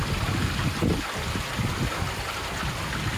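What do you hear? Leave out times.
Steady rainfall hissing down.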